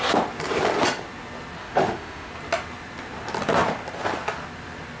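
Packaging being handled as a die-cast model airliner is taken out of its box: a handful of sharp clicks and knocks with some rustling between them.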